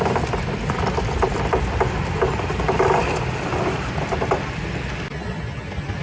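Traxxas TRX-4 scale RC crawler climbing over rock: its tyres and chassis scrabble and tap on the stone in irregular small clicks, the sharpest about four seconds in, over a steady low background rumble.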